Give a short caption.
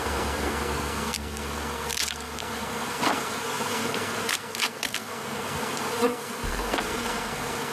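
Many honeybees buzzing around an opened hive that is being smoked and taken apart, with scattered sharp clicks and knocks throughout.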